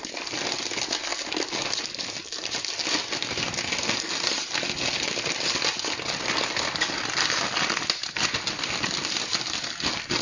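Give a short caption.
Hard plastic noodle seasoning packet crinkling and crackling as it is handled and pulled at to tear it open, with the packet resisting.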